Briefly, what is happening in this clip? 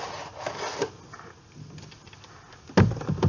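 A VHS cassette and its plastic case and cardboard sleeve being handled: scattered clicks and rubbing.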